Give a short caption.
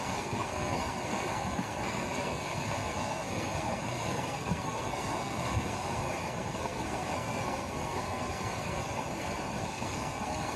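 Hot mud pool of Yellowstone's Mud Volcano, venting steam: a steady rushing noise that holds even throughout, without a break.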